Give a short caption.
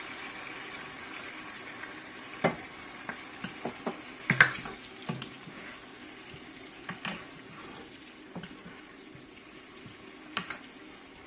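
Chicken pieces in a frying pan sizzling and bubbling after a splash of broth is poured in, the hiss slowly dying down.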